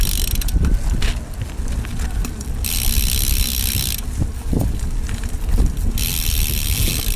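BMX bike rolling on concrete, its rear hub ratchet buzzing in spells of a second or two with gaps between, over a steady low rumble of the tyres. A sharp knock comes near the end.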